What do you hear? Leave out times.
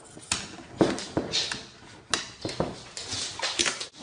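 An animal's irregular short cries and noisy bursts.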